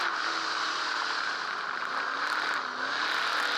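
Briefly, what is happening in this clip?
Dirt modified race car's V8 engine heard from inside the car.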